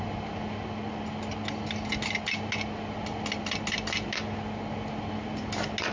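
Stick electrode in a Smarter TIG-180S inverter welder's holder being tapped and scratched on the steel workpiece to strike an arc at 70 amps: a run of sharp, irregular clicks and crackles beginning about one and a half seconds in, over a steady low hum.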